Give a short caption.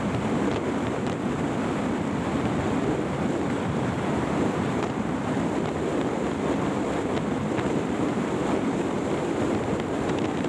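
Steady, loud wind rush over the microphone of a motorcycle cruising at highway speed, about 110 km/h, with the bike's running noise blended into it.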